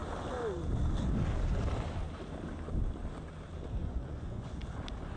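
Wind buffeting the microphone of a skier's camera as it moves downhill, a steady low rumble, with the skis sliding over packed groomed snow.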